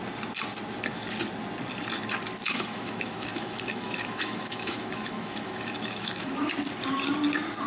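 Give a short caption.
A person eating spaghetti: quiet chewing and slurping of the noodles, with a few sharp clicks.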